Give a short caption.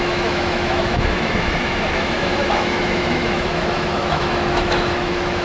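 Steady mechanical hum holding one unchanging tone over a rushing rumble.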